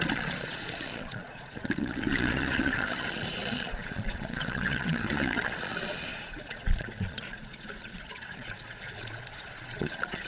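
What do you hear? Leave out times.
Scuba diver breathing through a regulator underwater: a short hiss on each inhale.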